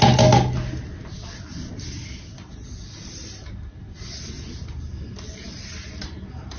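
A few knocks at the start, then a shower spraying water in a steady hiss that comes in stretches of a second or more with short breaks.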